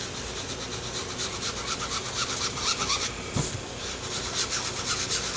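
Foam sponge dauber rubbing ink onto cardstock in quick, faint, repeated strokes, about four a second.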